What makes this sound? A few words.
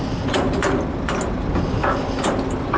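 footsteps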